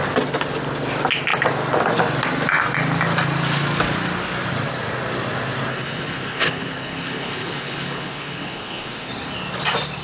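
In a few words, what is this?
handling noise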